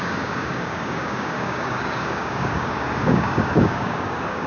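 Steady road traffic noise from a busy city boulevard, with a few gusts of wind hitting the microphone about three seconds in.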